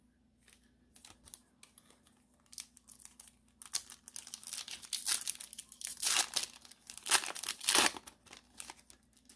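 Foil wrapper of a Pokémon trading card booster pack crinkling as it is torn open, a run of sharp rustles that starts faintly, is loudest in the middle and stops near the end.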